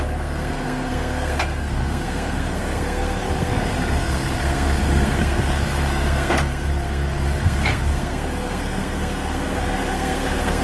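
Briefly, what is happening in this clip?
Engine-driven hydraulic power unit running steadily to drive a static pipe-bursting machine.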